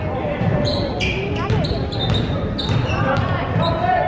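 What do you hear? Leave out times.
Basketball dribbled repeatedly on a hardwood gym floor, with players' and spectators' voices echoing in the large gym.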